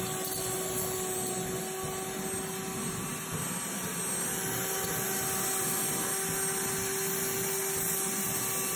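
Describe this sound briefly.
Electric router running at full speed with its cutter shaving rigid foam as the dome turns past it: a steady, high motor whine over a loud hiss of cutting.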